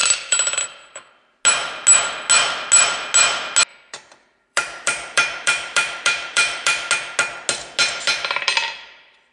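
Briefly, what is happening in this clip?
Steel being worked by hand.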